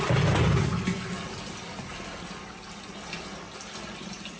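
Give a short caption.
Plant-dye liquid pouring and draining through a perforated stainless-steel strainer basket of steeped plant matter as it is lifted out of the dye pot, splashing into the pot below.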